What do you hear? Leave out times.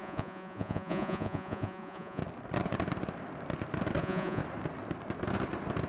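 Daytime aerial fireworks going off in a dense, continuous barrage of bangs and crackles, starting suddenly at the outset with no pause.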